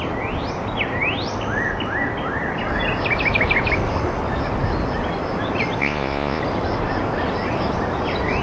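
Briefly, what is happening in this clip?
Outdoor ambience: small birds chirping in many short rising calls and quick repeated notes over a steady background hum.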